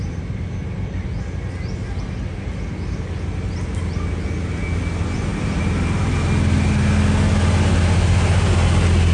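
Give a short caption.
A motor vehicle passing outdoors.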